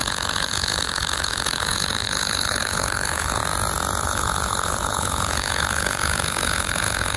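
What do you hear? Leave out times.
Automatic bore welder's MIG arc crackling and sizzling steadily as the rotating torch lays a build-up weld run around the inside of a worn bore.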